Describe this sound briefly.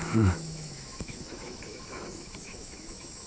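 Steady high-pitched chirring of insects in the grass.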